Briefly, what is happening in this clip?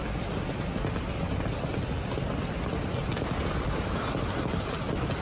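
Strong wind rushing.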